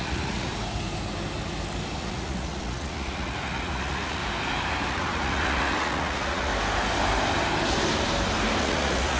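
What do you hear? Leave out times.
Road traffic passing on a busy avenue: cars and a box truck driving by over a steady traffic background.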